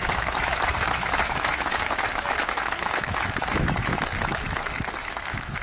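Crowd applauding, many hands clapping, slowly dying away, with a shrill whistle cutting off at the very start.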